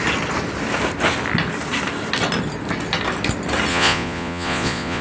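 Rustling of a quilted fabric handbag being handled and turned over, with irregular light clinks and taps.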